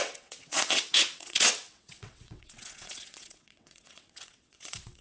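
Cardboard shipping box being opened and its packing handled: several loud rustling, scraping bursts in the first two seconds, then fainter handling noise.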